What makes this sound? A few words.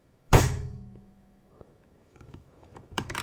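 air rifle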